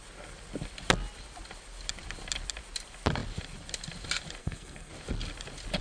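Twigs and branches snapping and rustling as someone pushes through dense undergrowth, in a run of irregular sharp cracks. The loudest crack comes about half a second in.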